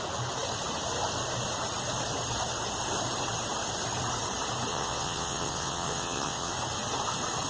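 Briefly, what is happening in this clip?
A small forest stream flowing steadily, an even rush of water, with a few faint clicks over it.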